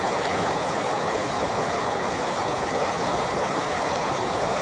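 Mountain stream rushing over rocks and small rapids, a steady wash of water.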